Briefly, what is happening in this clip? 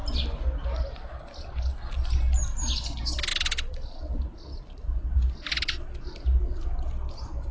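Birds chirping and squawking in short, scattered calls, about a dozen spread through, some sliding in pitch, over a steady low rumble.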